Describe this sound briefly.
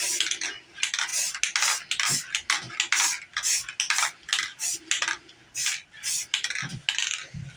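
Aerosol spray paint can.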